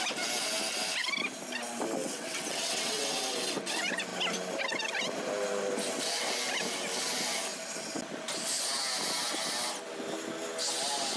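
Handheld electric drill boring into a wood slab with a wide flat-bottomed bit, chips ripping off over a motor whine that rises and falls in pitch. It stops briefly a few times between holes.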